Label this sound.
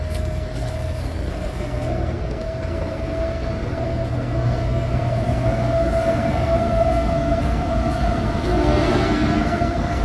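vehicle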